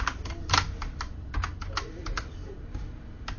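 Typing on a computer keyboard: irregular, separate key clicks as a password is keyed in.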